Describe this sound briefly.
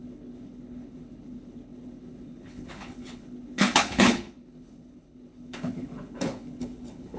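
Plastic flush-button parts (mounting frame and actuator rods) being handled on a ceramic toilet lid.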